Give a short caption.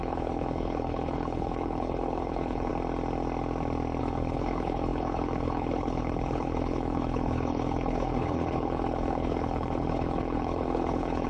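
Car engine idling steadily, an even low hum that never revs.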